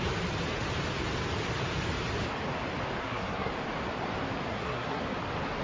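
Waterfall pouring, a loud steady rush of water with no distinct events; the highest hiss drops away about two and a half seconds in.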